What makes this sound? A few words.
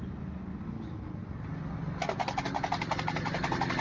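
ice in glass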